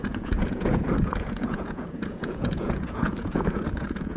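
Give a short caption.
Mountain bike descending a rough trail, with tyres on dirt and rock and the bike rattling and clattering over constant bumps. Steady wind noise on the action-camera microphone.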